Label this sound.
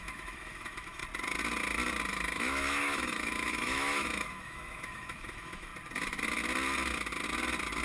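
dirt bike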